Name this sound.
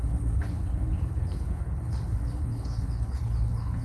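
animal squeal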